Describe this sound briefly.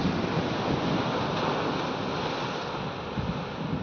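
Rough, storm-driven sea surf breaking and washing over a rocky shore, a continuous rushing wash of waves.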